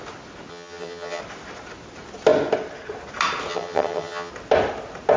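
Saturn Ion inside door handle clicking and knocking against its metal linkage rods as it is twisted to force the rods out: a handful of sharp clicks, starting about halfway through.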